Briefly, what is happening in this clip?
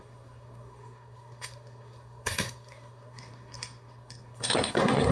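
Metal tool and control-arm parts clicking and clinking as a pin is worked into place with a press tool: a few single clicks.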